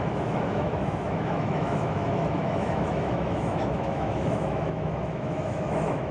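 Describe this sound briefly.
MTR C-Train running along the line, heard from inside the carriage: a loud, steady rumble of wheels and running gear with a faint steady whine.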